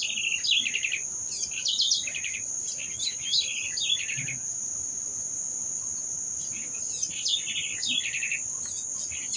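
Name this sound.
birds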